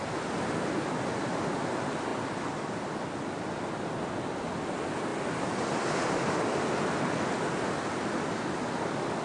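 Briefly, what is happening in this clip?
Ocean surf breaking and washing up a sandy beach: a steady rushing wash that rises and falls as each wave comes in.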